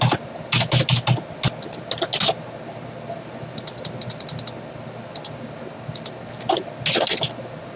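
Computer keyboard typing in quick bursts of keystrokes with short pauses between them, as text is entered into form fields.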